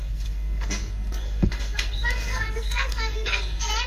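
High-pitched voices, speech-like, in the background from about halfway through, over a steady low hum. A single sharp knock comes shortly before the voices start.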